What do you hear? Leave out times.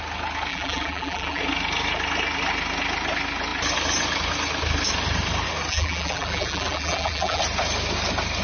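Massey Ferguson 7250 tractor's diesel engine running steadily as it drives a Redlands round baler through the straw.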